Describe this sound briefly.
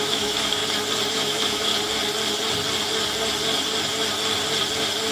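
A few clicks as the bullet blender's jar is seated on its motor base.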